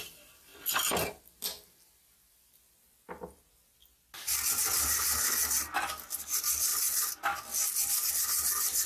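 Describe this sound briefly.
Steel wire hand brush scrubbing a rusty steel axe head under water with rapid back-and-forth strokes. A few scattered scrapes and a short quiet spell come first.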